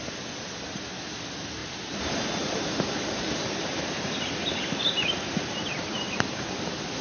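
Outdoor ambience: a steady even hiss that grows a little louder about one and a half seconds in, with a few short, faint bird-like chirps about halfway through and scattered light clicks.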